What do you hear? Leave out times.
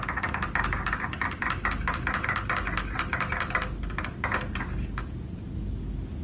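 A glass stirring rod clinks rapidly against the inside of a small glass beaker while stirring powdered calcium hydroxide into dilute hydrochloric acid.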